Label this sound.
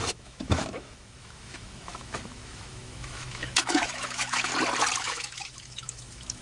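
carpet scrubbing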